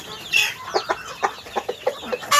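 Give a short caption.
A flock of hens clucking steadily, with occasional sharp taps.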